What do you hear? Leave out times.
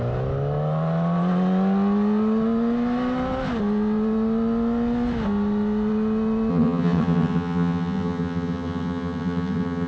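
Yamaha YZF-R6 sportbike's inline-four engine pulling away.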